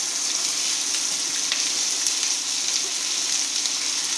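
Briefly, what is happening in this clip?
Cut vegetables (cauliflower, peas, carrot) sizzling in hot oil in a steel kadai just after being tipped in: a steady frying hiss with a few faint ticks.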